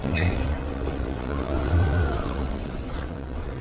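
Schindler 5500 traction elevator arriving and its car doors opening: a clunk near the start, then the door operator's motor rumbling with a whine that rises and falls in pitch as the doors slide open, over a steady cab hum.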